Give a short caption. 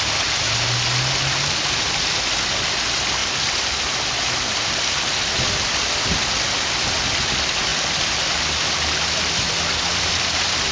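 Small artificial waterfall splashing over rocks: a steady rushing of falling water.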